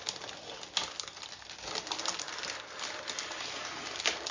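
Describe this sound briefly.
Paper and plastic-film covering of a rolled diamond painting canvas crinkling and rustling as it is handled, lifted and unrolled, with irregular sharp crackles.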